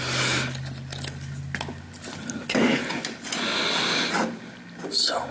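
Wiring harness and plastic connectors being handled: rustling of braided cable sleeving in two stretches and a short sharp click near the end, over a faint low steady hum.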